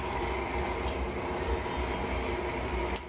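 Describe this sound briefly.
Gas-fired glory hole running steadily while a large glass piece is reheated in it: a continuous rushing noise with a low rumble, and a few faint clicks.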